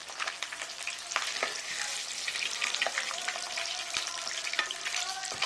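Hot oil sizzling and crackling in a cooking pot, with a metal spatula stirring in it.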